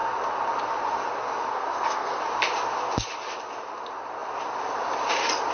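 Steady background hiss with a few light rustles of dress fabric as the dress is adjusted, and one sharp click about two and a half seconds in.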